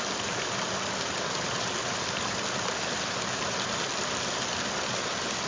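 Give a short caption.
Small waterfall running and splashing over rocks: a steady rush of water.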